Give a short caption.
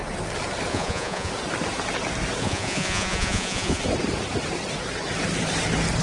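Hurricane wind blowing hard through trees and rain, with gusts buffeting the microphone.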